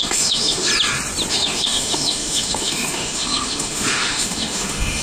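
Birds chirping in quick runs of short, high, downward-sliding chirps, with a few lower calls mixed in. A dull thump comes near the end.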